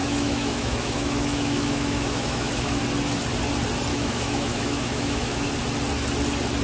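Small recirculating rock water fountain running: water trickling and splashing steadily from basin to basin over a steady low hum from its pump.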